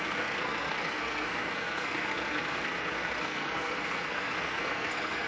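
Steady noise of idling vehicle engines and city street traffic.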